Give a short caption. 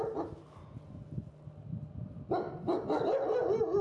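Wolves howling, several wavering voices overlapping, in two bouts.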